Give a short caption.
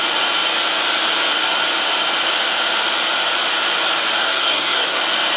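A machine running steadily, an even airy whir with a faint hum in it, no strokes or changes.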